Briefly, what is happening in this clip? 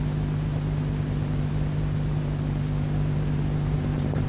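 Steady low hum and hiss of an old dubbed-on soundtrack.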